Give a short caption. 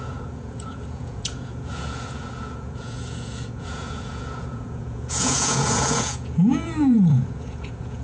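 A person eating ramyeon noodles: soft chewing, breaths through the nose and short slurps.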